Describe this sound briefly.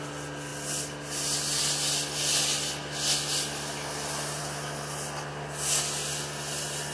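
Irregular rubbing strokes of sanding, heaviest in two spells, over the steady hum of a fan.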